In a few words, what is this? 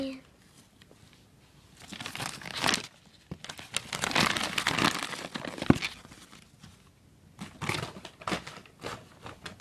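wrapping paper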